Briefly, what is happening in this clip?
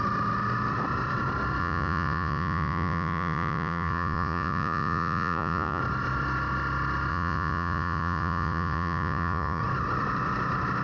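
Zontes T350 motorcycle's single-cylinder engine running under way, with wind noise on the microphone.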